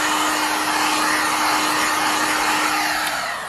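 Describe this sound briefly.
Handheld heat gun switched on, its fan and heating element blowing with a steady hiss and hum, held over a wet epoxy resin pour.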